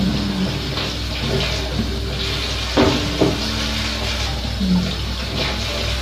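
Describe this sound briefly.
Tap water running into a stainless-steel sink and splashing over pieces of beef skin being washed by hand.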